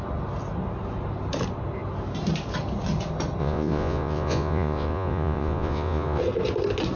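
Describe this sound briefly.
Kitchen handling as a blender is loaded with chopped vegetables and chicken: scattered light clicks and knocks.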